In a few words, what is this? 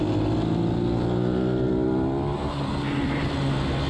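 motorcycle engine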